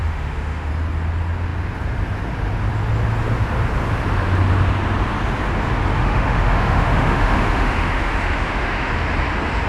Soundscapes > Other
A morning recording of vehicles passing by on the A51, Staffordshire. Zoom F3. Stereo. EM272Z1 Mics.
cars, traffic, road, roadside, passing-by, vehicles